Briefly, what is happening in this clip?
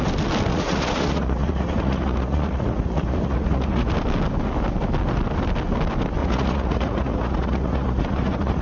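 Wind buffeting the microphone at the open door of a moving passenger train, over the steady rumble and clatter of the coaches running on the track.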